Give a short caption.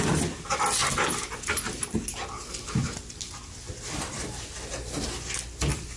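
A detection dog panting and sniffing as it searches around cardboard boxes, with scattered light rustles and knocks.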